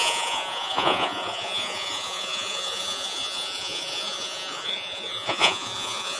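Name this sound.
power tool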